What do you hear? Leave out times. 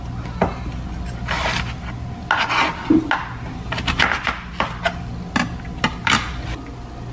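Chef's knife chopping a peeled Korean radish (mu) into large chunks, the blade knocking down onto the cutting board.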